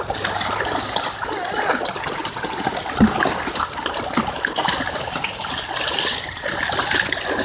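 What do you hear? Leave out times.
A dense shoal of small fish thrashing at the water's surface, making a steady patter of small splashes and trickling water.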